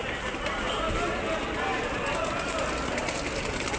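Outdoor urban street ambience: a steady background noise with faint, distant voices.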